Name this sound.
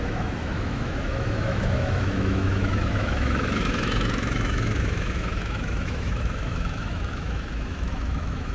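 traffic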